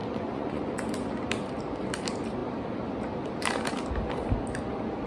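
Crisp, irregular crunches of hard candied sweet potato sticks (imo kenpi) being chewed: a scattering of sharp clicks with a louder cluster about three and a half seconds in.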